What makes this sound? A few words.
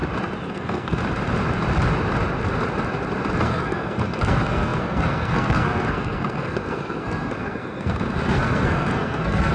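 firecrackers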